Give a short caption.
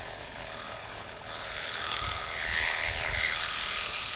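Premier One electric sheep-shearing clippers running with a steady motor whine, the comb and cutter rasping through a ram's wool.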